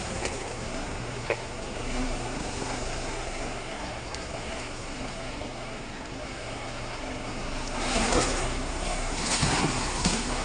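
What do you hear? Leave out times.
A dual-cab 4x4 ute's engine running at low revs as it crawls through mud and into a creek crossing.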